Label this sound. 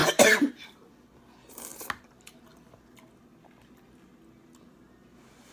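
cough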